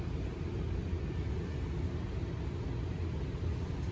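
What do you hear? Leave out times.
Steady low rumble inside a light-rail train car standing at a station platform, before it pulls away.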